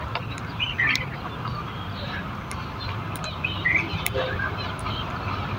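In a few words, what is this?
bird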